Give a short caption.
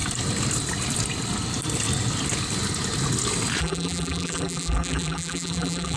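Whirlpool dishwasher running with its lower panel off: water rushing and trickling through the pump and wash system, steady throughout.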